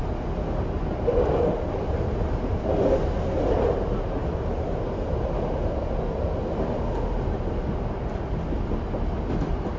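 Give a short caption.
Running sound inside a Hankyu 8000 series electric train at speed: steady wheel-and-rail rumble with a faint tone that slowly falls in pitch.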